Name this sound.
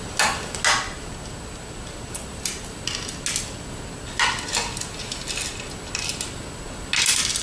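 tools on plate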